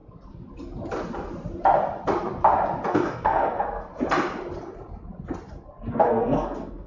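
Plastic balls tumbling inside a hand-turned clear lottery drum, a run of irregular clattering knocks.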